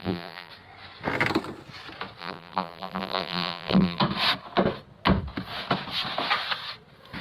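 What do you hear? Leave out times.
Car interior plastic trim panels and floor carpet being handled and pressed back into place.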